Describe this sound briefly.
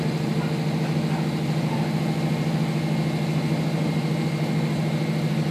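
Diesel engine of a Kashima Rinkai Railway 6000-series railcar running steadily under power, heard from inside the car.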